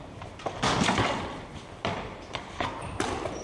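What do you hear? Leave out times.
Floor hockey play on a hardwood gym floor.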